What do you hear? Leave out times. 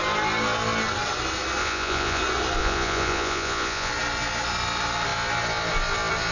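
Handheld circular saw running steadily as it cuts a long straight line through a plywood panel along a guide rail.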